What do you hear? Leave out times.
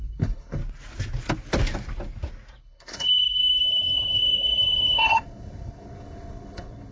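A run of knocks and clicks as someone gets into a Ford 976 tractor cab.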